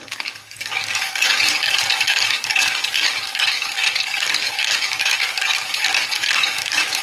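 Cashews rattling and skittering over the steel surface of a kadhai as a wooden spatula stirs them while they roast: a dense, continuous clatter of small clicks that picks up about half a second in.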